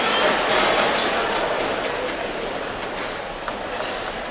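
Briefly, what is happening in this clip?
Table tennis rally.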